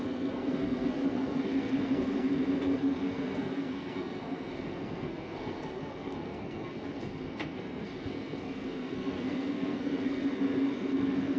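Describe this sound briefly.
Class 150 Sprinter diesel multiple unit under way: a steady diesel engine drone with the wheels clicking over rail joints.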